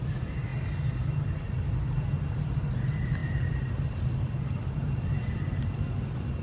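Steady low outdoor rumble with a faint short high call about every two and a half seconds, and a few tiny ticks in the middle.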